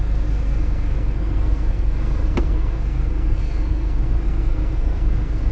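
Steady low rumble of a car's engine and tyres heard from inside the cabin while driving, with one small click about two seconds in.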